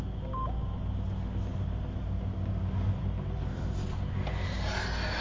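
Steady low mechanical hum, with light metal clicking and rubbing as a PortaTool counterbore cutting tool on an engine block is handled and reset for the next cut, growing rougher near the end; a short high beep about half a second in.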